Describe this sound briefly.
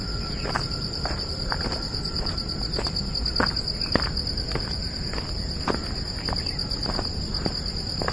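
Insect chorus shrilling as one steady, high, unbroken drone.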